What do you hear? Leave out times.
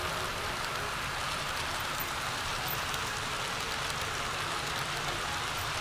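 HO scale model freight train rolling past close by. The small wheels of the boxcars make a steady, even clatter and rumble on the track.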